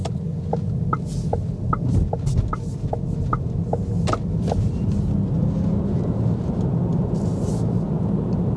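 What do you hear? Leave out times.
Inside the cabin of a moving Cupra Born electric car: steady low road and tyre rumble.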